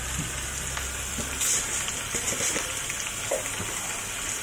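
Sambal with prawns and petai sizzling in a wok, a steady frying hiss with a few small pops. A low hum underneath stops about one and a half seconds in.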